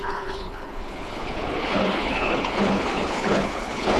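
DJ mix of vinyl records: a funk/disco track fades out in the first half-second as the mixer is turned down, leaving a quieter, steady rushing noise bed from the intro of the next record.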